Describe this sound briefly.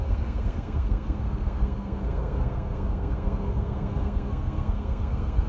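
Nissan 350Z's VQ35HR V6 engine pulling on track, heard from inside the cabin under a heavy, steady rumble of road and wind noise. The engine note rises and falls as the car is driven.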